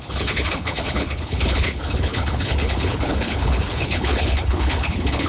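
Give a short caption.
Jungle-safari vehicle driving fast over a rough mountain track.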